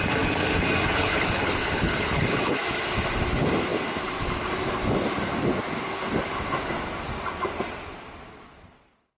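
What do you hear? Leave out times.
Sanyo 3000 series electric train running into the station with high-pitched wheel and brake squeal. After a cut, it pulls away with a traction-motor whine that slowly rises in pitch.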